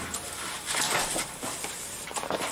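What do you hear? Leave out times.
Competition robot's electric drive motors and gearing whirring as it drives and runs its mechanisms.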